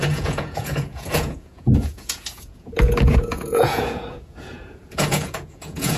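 Scattered clicks and knocks of objects being handled and set down on a workbench, with one heavier thud about two and a half seconds in.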